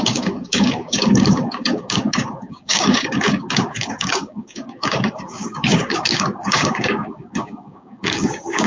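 Strands of turquoise and stone beads clicking and rattling against each other as necklaces are handled and arranged on a display bust: irregular runs of small clicks, with a short lull about seven and a half seconds in.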